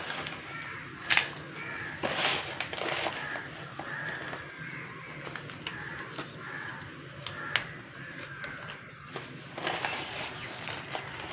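A plastic lid pressing and scraping loose potting soil down inside a coconut-shell pot, making scattered soft scrapes and taps. Birds call faintly in the background.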